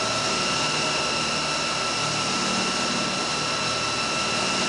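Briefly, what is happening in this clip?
Factory machinery running steadily: an even mechanical din with several steady high whines.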